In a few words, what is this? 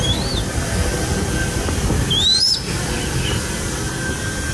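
hawk chick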